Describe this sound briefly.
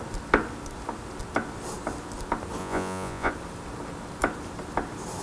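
Small, irregular metallic clicks and ticks as a brake-line banjo bolt with its washers is turned finger-tight into a motorcycle's front brake caliper, the line fittings shifting against each other.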